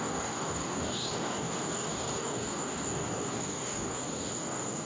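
Night insects trilling: a steady, high-pitched trill, with a faint short chirp about a second in and again near the end.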